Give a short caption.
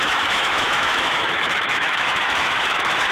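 Several demolition-derby pickup trucks running and revving their engines at once, a loud, steady din.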